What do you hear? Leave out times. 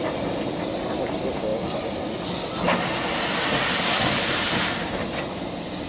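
Robert Stephenson & Hawthorns 0-6-0ST saddle tank steam locomotive pulling away with its cylinder drain cocks open.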